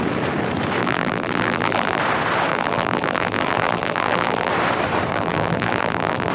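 Loud, steady wind rushing over the microphone of a moving 90cc motorcycle, an even noise that hides any engine note. It cuts off abruptly near the end.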